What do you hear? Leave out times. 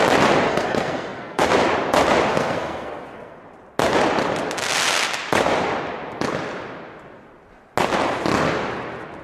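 Weco 'Spotlight' 152-shot compound firework battery firing.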